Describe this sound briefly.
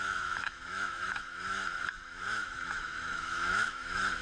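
KTM 250 dirt bike engine revving up and down again and again under the rider's throttle on a trail, with brief dips as the throttle is rolled off. A steady hiss runs over it.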